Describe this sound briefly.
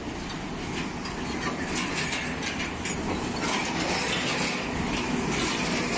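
Heavy diesel trucks and motorbikes passing close by on a road: engines running and tyres on the tarmac.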